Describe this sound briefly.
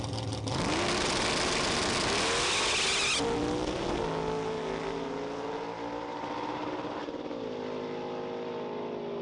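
Drag car engine running loud and steady at the starting line.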